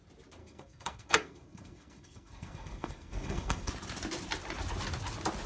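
Racing pigeons cooing in a small wooden loft, with two sharp knocks about a second in.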